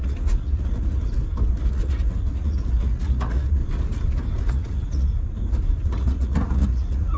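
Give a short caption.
Newborn puppies suckling at their mother, with scattered small wet smacking clicks and a couple of short high squeaks late on, over a steady low rumble.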